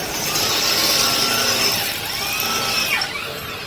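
Power tool at a building front running twice, its whine rising and then falling in pitch each time, over a steady street hiss that fades near the end.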